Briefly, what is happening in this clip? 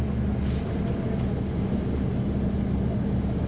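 Caterpillar C13 ACERT diesel engine of a NABI 40-SFW transit bus running while the bus is under way, heard from the rear seats inside the bus.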